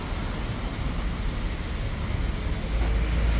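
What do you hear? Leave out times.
Road traffic passing close by.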